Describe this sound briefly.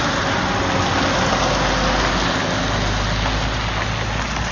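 Scania R520 truck's V8 diesel engine running as the tractor unit pulls a tipper trailer slowly past, growing louder as it approaches and fading as it drives away.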